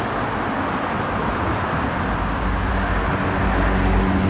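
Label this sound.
ambulance siren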